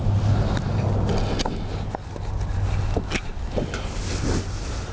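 Scattered sharp metal clicks and taps as pliers and wire are worked against the steel bars of an IBC tote cage, over a steady low rumble.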